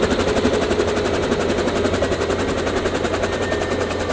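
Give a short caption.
Small helicopter's engine and rotor running, heard from inside the cabin as a steady drone.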